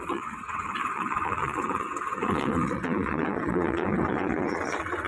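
Farm tractor's diesel engine running steadily under load while pulling a loaded trailer. It grows louder and rougher about two and a half seconds in.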